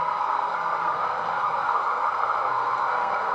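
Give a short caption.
Diesel engine sound from the DCC sound decoder in a Heljan OO-gauge Class 35 'Hymek' model, played through its small bass-enhanced speaker as the locomotive runs.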